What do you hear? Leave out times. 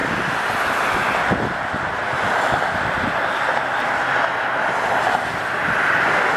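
Steady rush of multi-lane expressway traffic, cars passing continuously below.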